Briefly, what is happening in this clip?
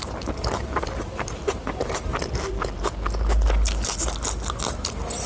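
Close-miked chewing of a mouthful of fried rice with wet mouth noises.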